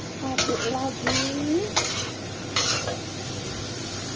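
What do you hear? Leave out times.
Shell-on shrimp and spring onions stir-frying in a wok: a steady sizzle, with the spatula scraping and knocking irregularly against the wok as the food is tossed.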